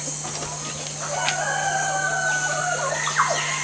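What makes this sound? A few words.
rooster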